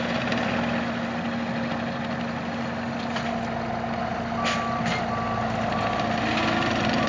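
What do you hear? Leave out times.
Takeuchi TL150 tracked skid steer loader's diesel engine running steadily under load while it works a bale grapple.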